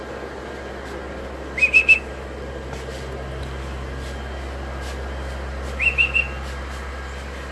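Whistling: two quick bursts of three short, high chirps, each note sliding up and then holding, about four seconds apart, over a steady low hum.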